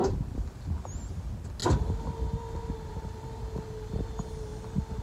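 Electric motor of a wheelchair-accessible van's powered transfer seat. A click about two seconds in, then a faint, steady motor hum for about four seconds that stops just before the end.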